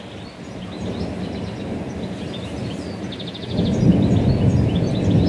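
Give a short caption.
Rolling thunder.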